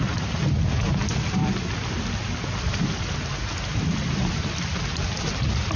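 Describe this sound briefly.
Light rain falling: a steady patter of drops with scattered sharper drip ticks.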